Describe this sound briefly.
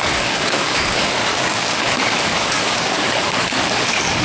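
Steady rain falling, with many sharp drips and taps of individual drops.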